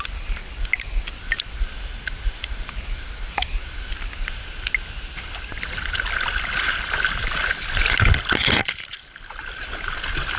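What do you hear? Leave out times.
Water sloshing and gurgling around a swimming border collie and the GoPro on its harness, riding at the waterline, with many scattered sharp splashes.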